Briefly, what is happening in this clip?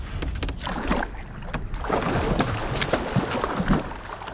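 Sounds of fishing from a kayak.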